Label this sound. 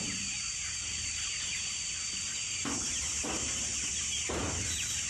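chickens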